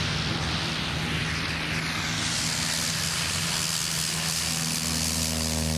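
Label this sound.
propeller airplane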